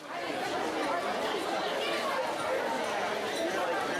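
Spectators chattering: many overlapping voices with no clear words, with a momentary drop in level just after the start.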